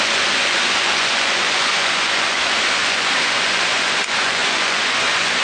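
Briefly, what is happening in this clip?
Steady, even rushing hiss that does not change.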